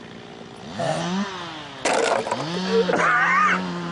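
Small two-stroke model airplane engine being kick-started by foot. It catches about a second in and rises in pitch, then dies. A sharp knock comes at about two seconds, and the engine fires again and keeps running at a steady pitch. A wavering higher note sounds over it for about half a second after three seconds in.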